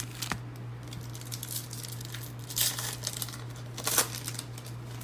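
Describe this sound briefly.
A 1999 SP Authentic Football trading-card pack wrapper crinkling as it is torn open.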